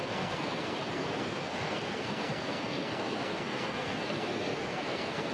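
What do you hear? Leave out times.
Shallow river rushing over a rocky bed in rapids: a steady, even rush of water.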